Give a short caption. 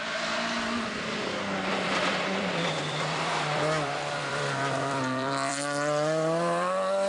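Renault Clio R3 rally car's four-cylinder engine revving hard, its pitch falling and climbing again and again as the car lifts, brakes and accelerates through corners, with a hiss of tyres on loose gravel.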